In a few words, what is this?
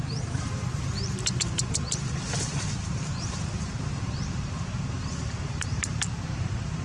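forest ambience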